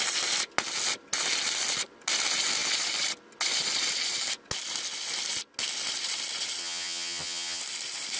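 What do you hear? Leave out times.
Flux-core wire welder arc crackling and hissing, with the torch on negative and the ground clamp on positive.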